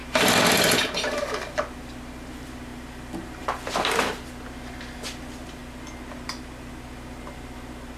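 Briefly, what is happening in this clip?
Husqvarna 150BT leaf blower's two-stroke engine firing on fuel primed down the plug hole.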